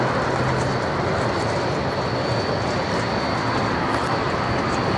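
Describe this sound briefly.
Taxiing airliner turbine engines: a steady rush of engine noise with a high, steady whine running through it.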